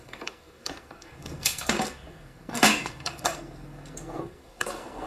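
Aluminium pressure cooker lid being closed and its handles pressed together to lock it: a series of sharp metal clanks and knocks, the loudest about three seconds in.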